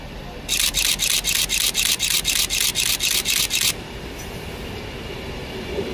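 A fast, even run of about fourteen sharp clicks, some four a second, lasting about three seconds. Then the rising sound of an Avanti West Coast Class 390 Pendolino electric train drawing in.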